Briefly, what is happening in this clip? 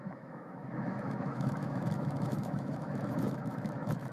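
Mountain bike ridden over a rough dirt trail: a loud, steady rushing and rattling noise from the tyres, the bike and air buffeting the microphone.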